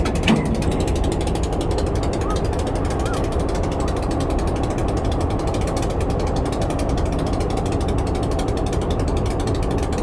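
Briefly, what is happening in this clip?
Diesel locomotive engine idling close by: a loud, steady mechanical rumble.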